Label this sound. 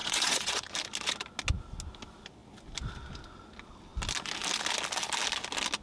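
rustling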